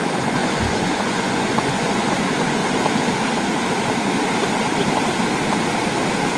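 A steady rushing hiss of outdoor background noise, even throughout, with a few faint ticks.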